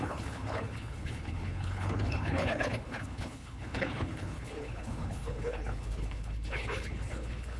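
Heavy truck's diesel engine running under load as the truck and its drawbar trailer creep round a tight bend, with a short horn toot about six and a half seconds in.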